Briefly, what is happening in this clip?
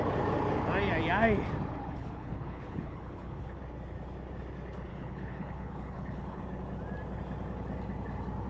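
A cabover semi truck's diesel engine idles steadily.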